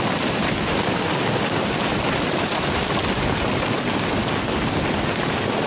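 A large herd of zebu cattle on the move along a dirt road: a steady, dense shuffle and patter of many hooves, with a few faint knocks.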